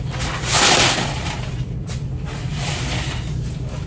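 A brief rustle about a second in as large decal sheets are set down on a workbench, then a faint steady low hum.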